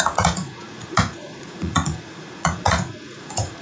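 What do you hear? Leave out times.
Typing on a computer keyboard: irregular runs of quick keystroke clicks with short pauses between them.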